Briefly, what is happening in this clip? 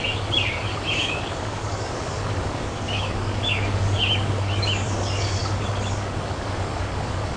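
Steady rushing of a flowing river, with small songbirds chirping and singing on and off above it and a low steady hum underneath.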